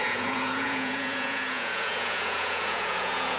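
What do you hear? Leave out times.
Tatra 813 8x8 trial truck's diesel engine working hard under load as it climbs a sandy slope. Its pitch rises and falls with the throttle.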